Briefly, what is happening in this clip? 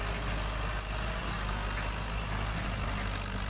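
Mahindra 575 DI tractor's four-cylinder diesel engine running steadily under load, pulling a laden trailer across soft field ground.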